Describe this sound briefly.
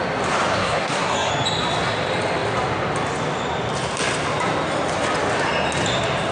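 Badminton play on a wooden hall floor: brief high squeaks of shoes on the court and sharp racket strikes on the shuttlecock, over steady chatter of people echoing in a large sports hall.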